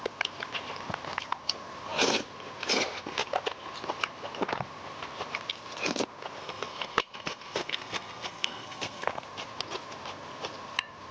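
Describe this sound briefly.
Close-miked chewing and wet mouth sounds of a person eating saucy rice noodles and braised pork, a steady run of small smacks and clicks with a few louder ones now and then.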